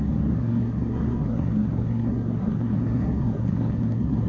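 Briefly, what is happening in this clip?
Triumph Scrambler 1200 XC's 1200 cc parallel-twin engine under way.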